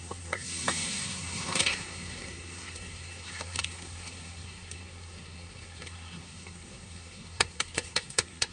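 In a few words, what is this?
frying food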